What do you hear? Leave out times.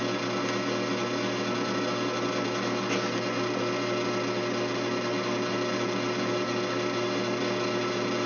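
Drill press running steadily as a new 3/16-inch bit cuts into the cast-iron cylinder of a 1930 Briggs & Stratton FH engine, drilling out a broken fastener.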